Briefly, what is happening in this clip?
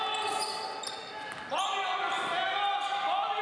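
Basketball game sounds in a large, echoing gym: a ball bouncing on the hardwood floor and voices calling out.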